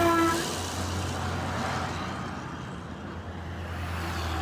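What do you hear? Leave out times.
Big trucks passing close at highway speed, their engine and tyre noise swelling and fading, with truck horn blasts.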